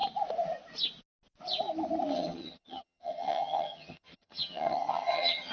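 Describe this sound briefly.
Birds calling.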